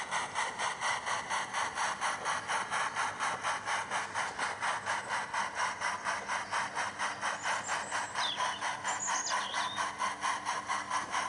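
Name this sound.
model locomotive soundcard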